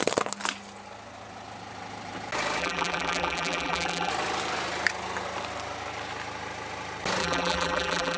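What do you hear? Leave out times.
Hard plastic toys cracking and crunching under a car tyre, in about six separate bursts of sharp snaps. The car's engine runs steadily between them.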